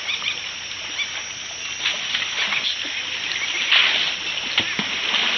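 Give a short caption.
African elephants splashing and wallowing in shallow muddy water.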